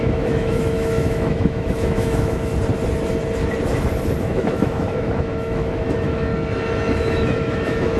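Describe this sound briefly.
Double-stack container train running past close alongside on the adjacent track, heard from a moving passenger train: a continuous rumble of steel wheels on rails with clicks over the rail joints and a steady humming tone throughout.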